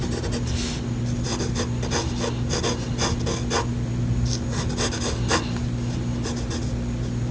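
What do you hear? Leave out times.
Graphite pencil scratching across drawing paper in short, irregular sketching strokes.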